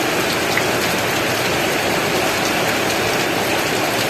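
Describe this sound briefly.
Heavy rain falling steadily: a dense, even hiss of drops.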